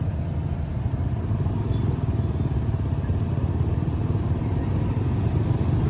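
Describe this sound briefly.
Motorcycle engine running while riding, its pitch rising and falling with the throttle.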